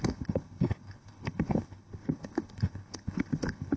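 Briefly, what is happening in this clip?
Stylus tapping and clicking on a tablet screen while handwriting, irregular sharp clicks coming in small clusters. A steady low hum lies underneath.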